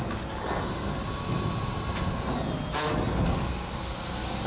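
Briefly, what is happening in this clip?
Corrugated steel roofing panels clanging and rattling as they are slid and laid on the roof.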